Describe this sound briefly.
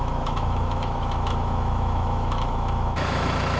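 New Holland compact tractor's diesel engine running steadily at low speed, with a few light clicks over it.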